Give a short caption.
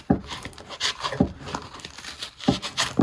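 A folding knife slitting the packing tape and paper of a padded mailer, in a few short, sharp scraping strokes with crinkling of the envelope.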